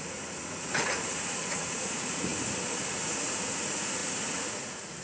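JCB tracked excavator's diesel engine running under load as its boom and bucket work, with a sharp knock about a second in; it eases off near the end.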